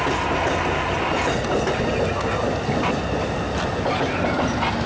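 Double-deck Amtrak California passenger cars rolling past close by: a steady rumble of steel wheels on the rails, with a few irregular clacks.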